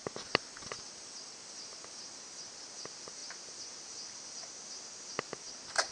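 Steady high-pitched buzz of insects, with a few scattered clicks and knocks from hands handling the outboard motor's starter and fittings. The sharpest click comes near the end.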